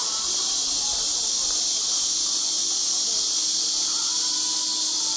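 Loud, steady insect chorus: an unbroken high hiss that neither pauses nor changes. Faint voices sit underneath.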